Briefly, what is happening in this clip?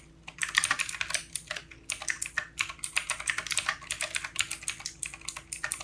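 Typing on a mechanical computer keyboard.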